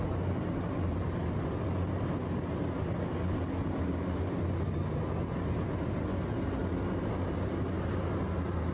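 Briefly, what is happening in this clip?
Caterpillar 6015B hydraulic mining excavator working under load: its diesel engine runs steadily, a constant low drone under a dense mechanical noise, with no separate knocks or impacts.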